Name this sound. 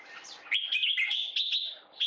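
bulbul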